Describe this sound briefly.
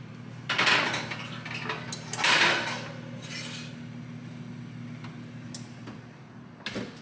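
Glass loaf pan set onto a wire oven rack and pushed in.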